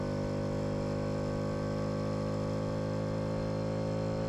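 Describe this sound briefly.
Honda C100 Super Cub's 50cc pushrod single-cylinder four-stroke engine running at a steady cruise while the bike is ridden.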